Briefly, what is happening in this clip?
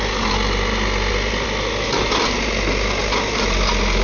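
Caterpillar 424B backhoe loader's diesel engine running steadily while the backhoe arm digs, with a few short knocks from the working arm and bucket.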